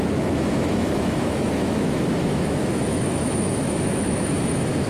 Railbridge, Vyton, Prague, Field recording